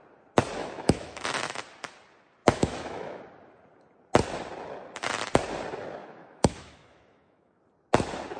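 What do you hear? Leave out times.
Consumer firework cake with brocade-to-red-mine effects firing shot after shot.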